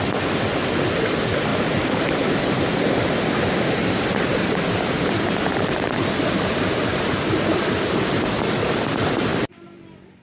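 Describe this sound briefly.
Steady outdoor background noise with occasional light clicks and a few faint, short high chirps.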